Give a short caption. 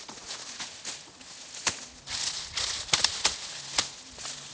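Machete chopping through dry banagrass canes, with dry leaves being torn away and rustling, heard as irregular sharp cracks and snaps between stretches of rustling.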